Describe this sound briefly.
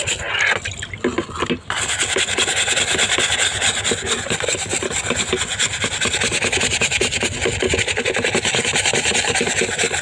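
Hand scrub brush with stiff bristles scrubbing a rusty cast-metal motorcycle pedal wet with water, in rapid back-and-forth strokes.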